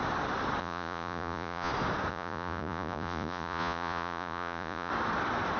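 Steady rushing noise of distant road traffic, with a few faint brief sounds about two and a half seconds in.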